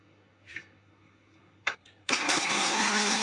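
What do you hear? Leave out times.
Electric mixer grinder with a steel jar: a few clicks as the jar is set on the base.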